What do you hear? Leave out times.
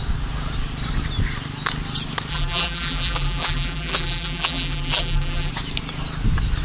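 Open-air ambience in a grassy field.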